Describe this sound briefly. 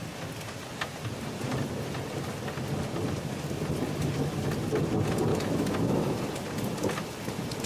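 Thunderstorm.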